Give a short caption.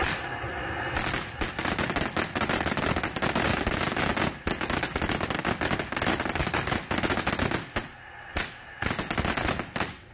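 Miracle Fireworks Proud Peacock fountain firework spraying sparks with a steady loud hiss.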